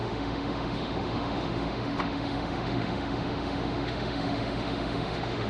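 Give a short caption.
Steady low mechanical hum, with faint short high chirps and a couple of small clicks.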